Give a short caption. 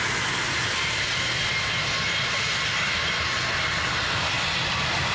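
Airbus A320's two IAE V2500 turbofan engines at takeoff power as the jet starts its takeoff roll.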